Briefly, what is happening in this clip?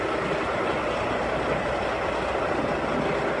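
Semi-truck's diesel engine running with a steady drone as the truck moves slowly.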